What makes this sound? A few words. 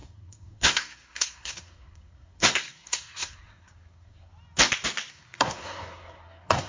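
rifle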